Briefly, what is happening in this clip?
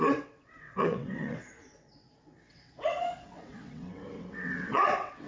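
Chippiparai dog barking in short, sharp single barks at irregular intervals.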